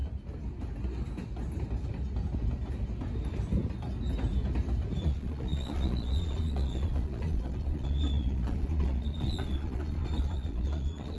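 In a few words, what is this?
freight train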